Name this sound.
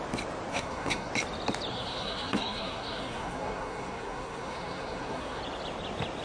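knife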